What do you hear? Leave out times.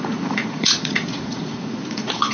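Close-miked chewing and biting of breaded fried chicken wings, with scattered sharp crunches.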